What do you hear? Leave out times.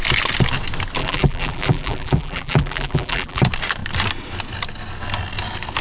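A serrated bread knife sawing through a loaf of bread, with the crinkle of the plastic bag around the loaf. It comes in several separate bouts, with sharp clicks in between.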